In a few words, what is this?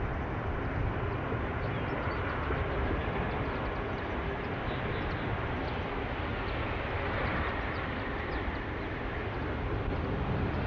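jet engine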